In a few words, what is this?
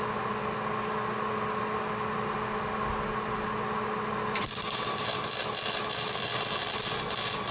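welding arc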